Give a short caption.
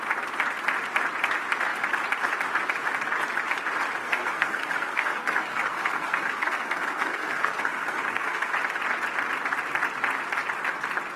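Audience applauding steadily.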